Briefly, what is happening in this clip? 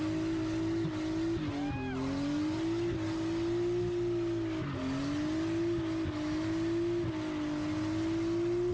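Nissan Laurel drift car's engine held high in the revs while its rear tyres spin and squeal in a smoky burnout.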